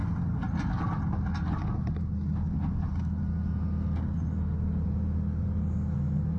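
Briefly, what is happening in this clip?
Engine of a hydraulic log loader running steadily under load as the grapple boom swings.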